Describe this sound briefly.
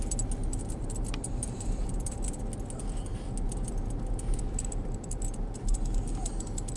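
Small metal tags jingling rapidly and continually, with a low steady car-cabin rumble underneath.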